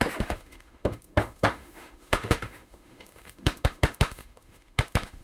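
Sharp, irregular taps and clicks, a few a second, from a stiff card package being handled and tapped.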